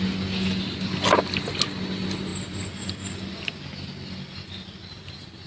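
Hands pressing waterlogged compost-and-soil mix down around roots in a plastic pot, giving faint wet squelching and one brief, louder squelch about a second in. A low steady hum runs underneath.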